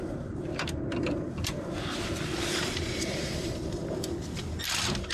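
Socket wrench on a long extension bar working a Mercedes engine mount bolt, backing off one that was over-tightened: a few scattered clicks, then one loud metallic clank about four and a half seconds in, over a steady low hum.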